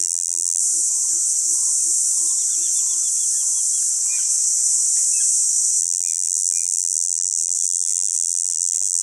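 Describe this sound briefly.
Loud, steady, high-pitched chorus of insects droning without a break.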